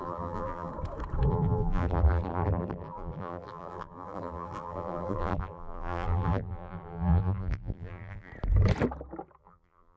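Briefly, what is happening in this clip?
Muffled water noise heard through a submerged camera, with sloshing and several low thumps as the swimmer moves through the water.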